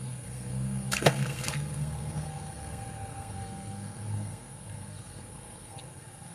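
A single short splash about a second in, as a small tilapia is dropped back into the pond, over a low hum and a steady high insect whine.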